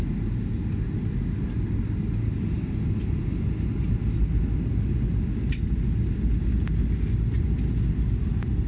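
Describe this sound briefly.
Steady low rumble of airliner cabin noise heard at a window seat: jet engines and airflow during the descent.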